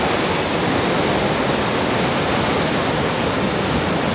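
Sea surf breaking against a rocky cliff shore, a steady rushing wash of waves picked up by a phone's microphone.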